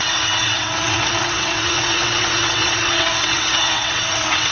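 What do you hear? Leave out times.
A few light metallic knocks.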